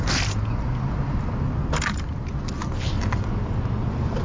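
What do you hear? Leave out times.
Road traffic passing close by, a steady rumble of car engines and tyres.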